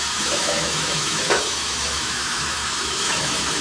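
Bathroom sink tap running steadily, water pouring into the basin, with one light knock about one and a half seconds in.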